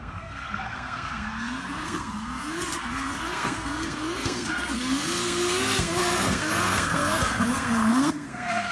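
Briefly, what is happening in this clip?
Volvo 940 with a swapped-in turbocharged Toyota 2JZ straight-six, drifting: the engine revs sweep up and drop again over and over while the spinning rear tyres screech. It grows louder as the car slides nearer.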